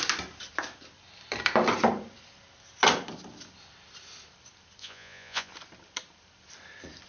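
Irwin Quick-Grip bar clamps being released and pulled off a glued-up wooden piece: a few sharp clicks and knocks, with a cluster about one and a half seconds in and the loudest knock about three seconds in, then a few lighter taps as the wood is handled.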